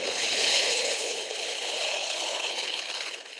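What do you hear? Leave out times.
Skis scraping over firm snow on a steep descent.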